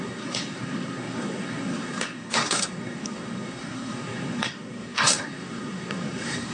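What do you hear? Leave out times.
Sharp metallic clicks and clinks, several spread irregularly, as the carburetor's CV slide and the steel straight edges are worked against the metal carburetor body. A steady low hum runs underneath.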